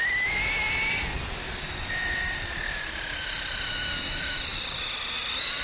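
Brushless electric motor and gears of a Traxxas E-Revo 1/10 RC truck whining under the onboard camera as it drives. The pitch climbs for about a second, drops, sags slowly, then climbs again near the end, over rumbling tyre and wind noise.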